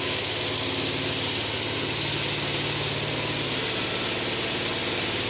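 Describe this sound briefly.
The small engine of a Landhero mini stand-on track loader idling steadily.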